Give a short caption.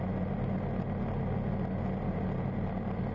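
Ultralight airbike's engine and pusher propeller running at steady cruise power in flight, one unchanging drone, with wind noise from the open airstream.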